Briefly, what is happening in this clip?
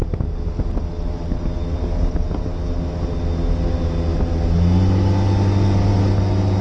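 Side-by-side UTV engine running under way.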